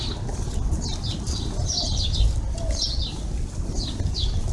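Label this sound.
bird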